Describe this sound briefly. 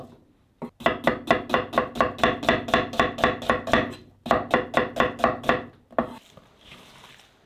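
Knife slicing an onion on a wooden cutting board.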